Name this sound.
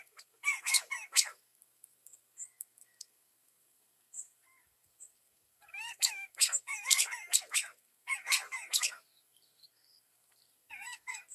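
animal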